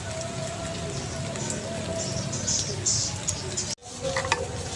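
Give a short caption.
Light rain pattering on leaves: a steady hiss with scattered small ticks.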